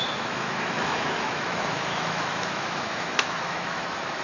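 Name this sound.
traffic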